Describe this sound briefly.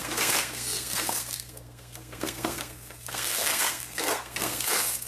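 Cardboard shipping box being slit open with a kitchen knife and unpacked: irregular scraping, tearing and crinkling of cardboard, tape and packing material.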